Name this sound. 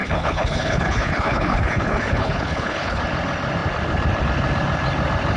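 tractor engine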